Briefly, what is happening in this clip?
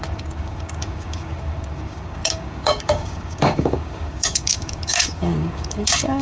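Metal kitchen tongs clicking and scraping against a metal pot while spaghetti is tossed.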